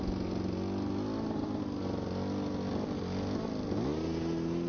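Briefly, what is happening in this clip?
PowerPod paramotor's engine and small ducted fan running at low throttle. Its pitch wavers.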